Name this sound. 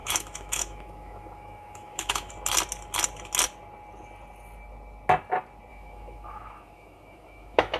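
pepper mill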